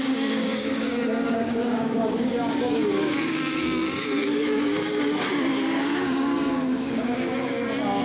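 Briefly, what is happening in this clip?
Several 2000cc sprint-class autocross buggy engines racing at high revs, their pitch repeatedly rising and falling as the drivers accelerate, shift and lift off.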